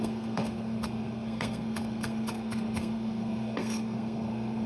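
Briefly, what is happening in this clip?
Knife chopping cilantro on a plastic cutting board: irregular sharp taps of the blade hitting the board, sometimes several in quick succession, over a steady low hum.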